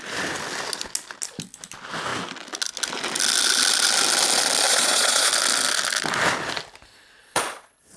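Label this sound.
airsoft BBs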